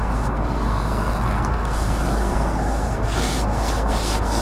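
Wind outdoors: a steady rushing background with several gusts of hiss and rustle in the second half.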